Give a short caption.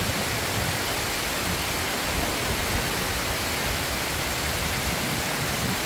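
Water rushing steadily over a low concrete weir and through shallow rapids, a constant even roar.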